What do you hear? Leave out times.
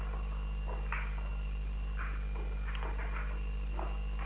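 Irregular scuffing footsteps of several people walking past, over a steady low electrical hum.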